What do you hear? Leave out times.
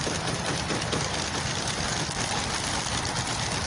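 Mass release of racing pigeons: the dense clatter of hundreds of wings beating as the birds pour out of the transport truck's crates, over a steady low engine rumble.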